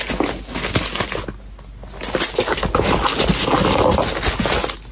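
White tissue paper rustling and crinkling as it is handled and unfolded from around the items in a gift box. It comes in irregular bouts, with a short pause about one and a half seconds in.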